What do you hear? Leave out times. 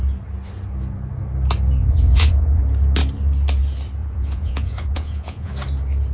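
Pressure flaking a Flint Ridge flint point to thin its base: sharp, irregular clicks, each a small flake popping off under an antler pressure flaker.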